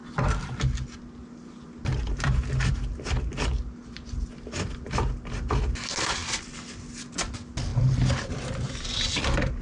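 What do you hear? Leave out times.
Irregular clicks, knocks and rattles of the hard plastic chassis and parts of an Arrma Typhon 3S RC buggy being handled and fitted together on a workbench, over a faint steady hum.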